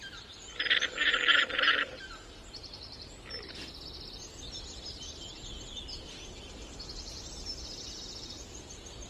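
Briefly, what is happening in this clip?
Birds chirping in the background.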